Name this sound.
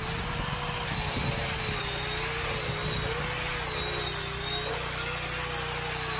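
angle grinder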